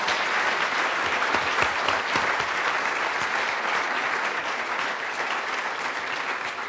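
Audience applause: a large seated crowd clapping steadily, thinning a little near the end.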